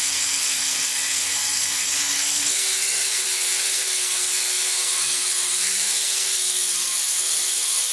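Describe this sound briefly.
Angle grinder running at speed, its abrasive disc grinding the steel jaws of old rusty pincers: a steady hiss of grinding over the motor's whine, which jumps abruptly in pitch several times.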